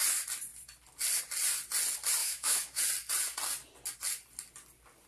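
Slime being squeezed and worked by hand for ASMR: a run of short sticky squishing sounds, about two to three a second, thinning to a few scattered clicks near the end.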